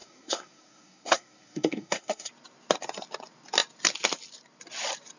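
Hands unpacking a sealed hockey card box: cardboard and plastic wrapping crackling and clicking in short, irregular bursts, with a longer rustle at the start and another near the end.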